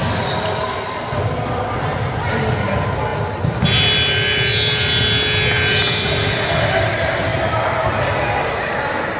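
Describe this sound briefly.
A basketball bouncing on a hardwood gym floor as it is dribbled during play, echoing in a large hall, with voices of players and onlookers throughout.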